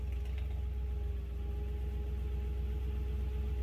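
Car engine idling steadily just after starting, a loud, low, even rumble with a steady whine over it.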